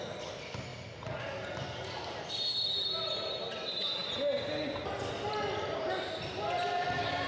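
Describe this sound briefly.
Basketball game in a gym: a ball bouncing on the hardwood court, with players' and spectators' voices echoing through the large hall.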